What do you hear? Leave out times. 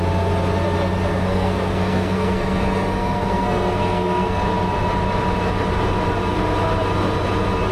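Daimler Ferret scout car's Rolls-Royce B60 straight-six petrol engine running steadily under way at an even road speed, a loud low hum with steady higher tones above it that hold without change.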